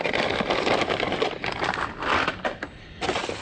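Plastic bag rustling and crinkling as a clutch assembly is pulled out of it by hand, a dense crackle that eases off about two and a half seconds in.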